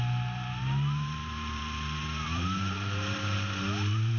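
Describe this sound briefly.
Electric motor and propeller of an Apprentice S electric trainer model airplane whining in flight, over a steady rush of wind. The pitch follows the throttle.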